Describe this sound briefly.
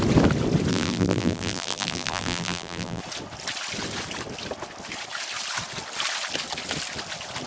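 Wind buffeting the microphone.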